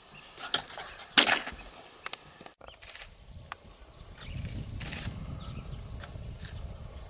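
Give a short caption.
A steady, high-pitched chorus of insects.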